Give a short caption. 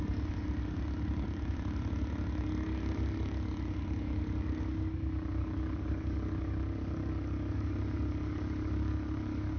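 ATV engine running under way.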